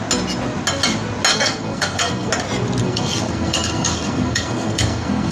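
Metal fork scraping and clinking against a plate while eating: about a dozen sharp, unevenly spaced clicks and scrapes.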